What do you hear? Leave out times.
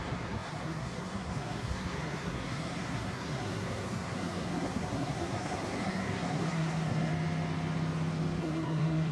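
Several motorboats running fast on a river: a steady engine drone that grows louder through the stretch, with wind noise on the microphone.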